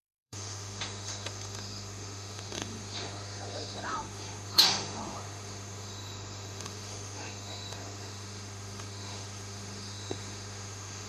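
Crickets chirring steadily over a low steady hum, with one sharp clank about four and a half seconds in that rings briefly and is the loudest sound.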